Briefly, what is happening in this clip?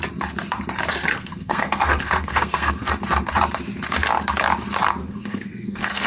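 A hand stirring and squishing thick wheat-flour and buttermilk batter in a steel bowl.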